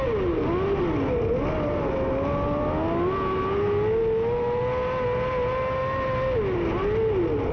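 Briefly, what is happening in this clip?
600cc micro sprint car's motorcycle engine at racing speed, heard onboard: its pitch climbs steadily along each straight.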